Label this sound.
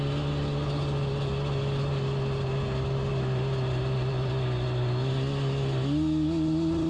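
ATV engine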